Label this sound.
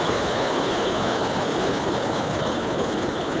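rushing water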